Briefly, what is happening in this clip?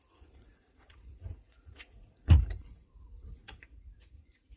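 Scattered sharp clicks and knocks.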